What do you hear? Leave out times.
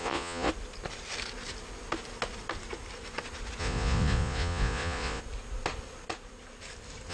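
Honey bees buzzing as a package of bees is shaken out into a hive floor, with several sharp knocks as the package box is banged to dislodge the bees.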